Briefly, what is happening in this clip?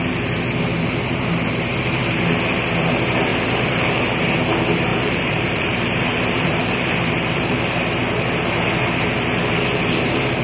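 Airbus A320 airliner's jet engines running steadily while it taxis, a continuous loud hiss and whine over a steady low hum.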